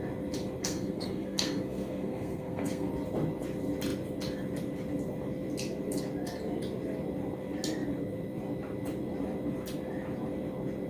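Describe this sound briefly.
Close-up eating sounds: irregular wet clicks and smacks from chewing rice and curry and from fingers mixing the rice, over a steady hum.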